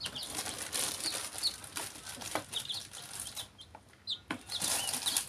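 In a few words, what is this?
chicks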